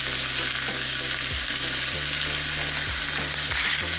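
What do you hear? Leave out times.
Meat frying in a pan, sizzling steadily, with a few scrapes and clicks of stirring.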